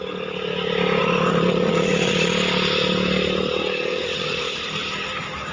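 A motor vehicle's engine hums steadily as it passes, swelling to its loudest about two seconds in and then slowly fading.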